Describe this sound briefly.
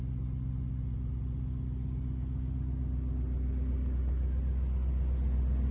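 Lamborghini Urus S twin-turbo V8 idling steadily.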